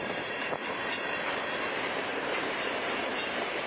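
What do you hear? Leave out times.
Freight train cars rolling past at close range, a steady loud rolling noise of steel wheels on the rails that keeps up without a break.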